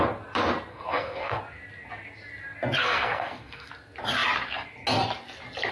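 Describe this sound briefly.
Steel ladle stirring a thin, watery curry in a metal kadai: liquid sloshing and the ladle brushing the pan in a run of separate swishes.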